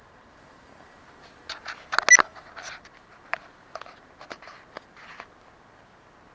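Handling noise: a quick burst of sharp clicks with a brief high beep about two seconds in, followed by a few lighter clicks and short rustles.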